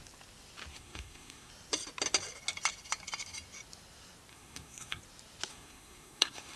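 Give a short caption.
Metal camping kettle being handled: scattered knocks and clicks.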